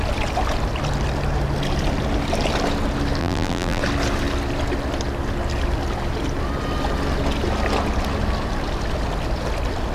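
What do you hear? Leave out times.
Steady wash of harbour water lapping at the quay.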